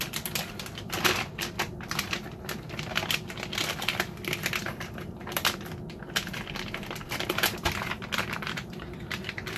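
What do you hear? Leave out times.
Plastic zip-top freezer bag crinkling and rustling as a raw steak is slid into it and the bag is pressed and zipped shut by hand.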